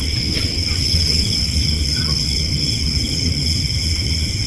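Crickets and other night insects trilling steadily at several pitches at once, a continuous chorus over a low steady rumble.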